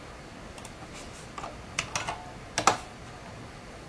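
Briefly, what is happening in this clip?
Scattered sharp computer-mouse clicks.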